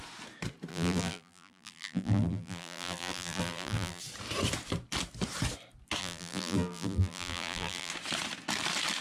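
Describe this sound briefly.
Packing tape on a cardboard box being slit and torn away and the flaps pulled open.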